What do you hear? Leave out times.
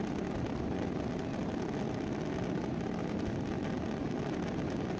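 Daytime fireworks barrage.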